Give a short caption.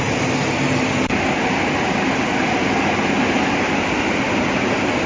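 Steady, even rushing noise with a low hum underneath, with no change in level throughout.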